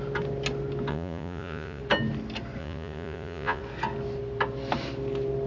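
Scattered light metallic clicks and taps, with one louder knock about two seconds in, as a G-clamp is worked on a rear brake caliper to push the piston back into its bore.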